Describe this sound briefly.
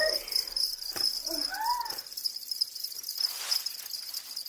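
Crickets chirring steadily at a high pitch.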